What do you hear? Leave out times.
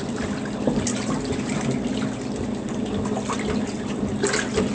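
Maytag wringer washer agitating a load of wash: a steady motor hum with water churning and sloshing in the tub.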